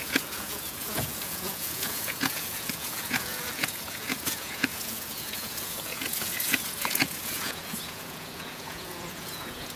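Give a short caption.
Alpaca feeding from a tub of dry hay: irregular crackling rustles of hay and munching, over a faint steady buzz.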